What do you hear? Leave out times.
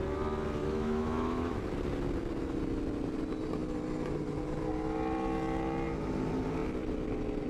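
Aprilia RSV4 Factory's V4 engine at road speed, its pitch rising and falling again and again as the throttle is rolled on and off through a run of curves, with wind noise over it.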